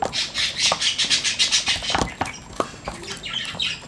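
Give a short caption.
A stirrer scraping and clicking fast against the sides of a plastic cup as a glue-based slime mixture is stirred. It comes in several bursts of rapid ticking scrapes with short pauses between them.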